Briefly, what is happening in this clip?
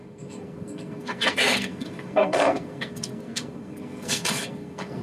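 A pig heart and dissecting tools being set down on a plastic dissection tray.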